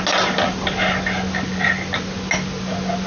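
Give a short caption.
A few light, sharp clicks of small metal objects touching each other and a wooden tabletop as they are handled, spread out with faint noise between.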